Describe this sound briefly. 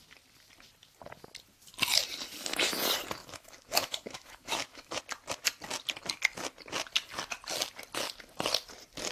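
A person chewing a mouthful of food close to the microphone, with rapid wet crunches and clicks.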